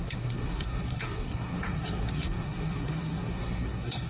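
Scattered metal clicks and taps from a long ratchet wrench on the 3/4-inch hold-down bolts of a Detroit Diesel 6V92's Jake brake housings, with one sharp crack about four seconds in, over a steady low background hum.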